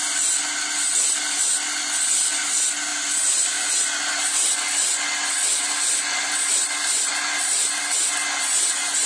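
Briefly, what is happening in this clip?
Small electric-motor-driven grinding wheel sharpening the teeth of a wide band saw blade, tooth by tooth: a high scraping grind repeated in short, even strokes over a steady motor hum.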